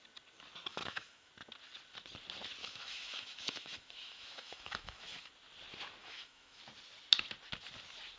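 Handling of a DVD keep case and its paper booklet: rustling and light scattered clicks of plastic and paper, with one sharp click near the end.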